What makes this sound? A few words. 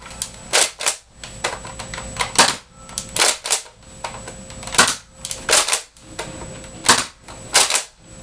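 toy dart blaster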